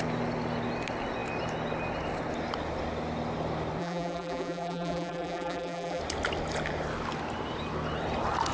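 Steady rush of river water below a dam, with a low steady hum underneath. Near the end come a few sharp clicks and a swish as a spinning rod is cast and a bobber goes out.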